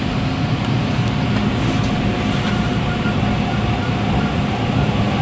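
A Toronto subway train running along the track, heard from inside the car: a steady rumble of wheels on rail with a faint steady hum.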